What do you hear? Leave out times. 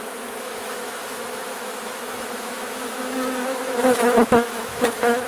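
Honey bee swarm buzzing around an open hive box: a steady hum, with single bees flying close by and swelling louder for a moment several times.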